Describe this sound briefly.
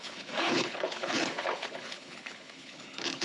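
Zipper on a soft-sided fabric tackle bag being pulled closed around the bag in several rasping pulls.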